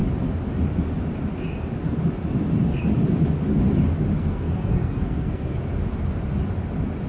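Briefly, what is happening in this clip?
R46 subway train running along the track, heard from inside the car.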